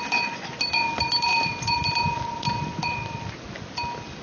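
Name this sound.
goat bell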